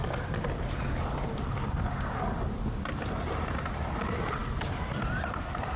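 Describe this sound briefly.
Skateboard wheels rolling on concrete with a steady rumble, broken by frequent sharp clacks and knocks from boards and trucks hitting the surface.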